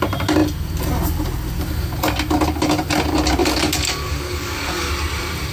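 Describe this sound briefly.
Screwdriver backing screws out of the plastic case of an APC Back-UPS 600: spells of quick small clicks and plastic rattles, with pauses between them, over a steady low hum.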